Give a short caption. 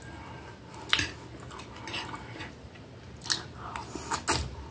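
Close chewing and biting of a mouthful of hamburger patty and spaghetti, with many short wet smacks and clicks scattered throughout, mixed with a fork and knife tapping on the plate.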